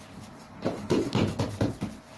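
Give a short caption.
Kitchen knife slicing through a log of çiğ köfte and knocking on a wooden cutting board.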